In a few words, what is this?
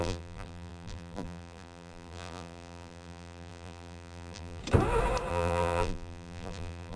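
car engine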